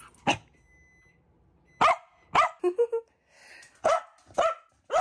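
Corgi barking: six sharp, loud barks, mostly in pairs about half a second apart.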